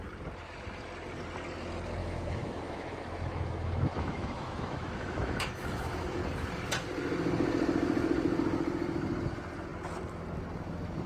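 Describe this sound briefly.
Cummins diesel engine of a Ford F-750 bucket truck running steadily, with wind on the microphone.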